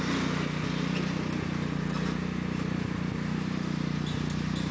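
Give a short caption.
1993 Sears Craftsman lawn tractor's 14 hp Kohler single-cylinder engine running steadily at high throttle while the tractor is driven on a dirt hill.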